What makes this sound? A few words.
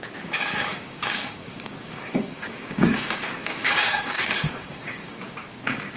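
plastic straw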